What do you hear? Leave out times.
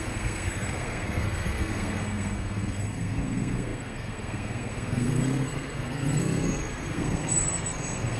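Road traffic: motor vehicle engines running and passing, a steady low engine hum that swells and fades as vehicles go by.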